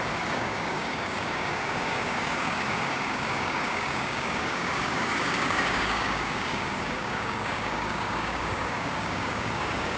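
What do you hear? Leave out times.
Heavy diesel trucks, among them a Hino 500 tanker, passing at low speed: engine and tyre noise.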